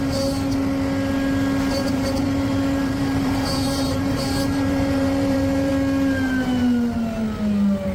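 CNC wood-carving router spindle running with a steady whine, broken by a few short bursts of hiss. About six seconds in, its pitch starts falling steadily as the spindle slows down.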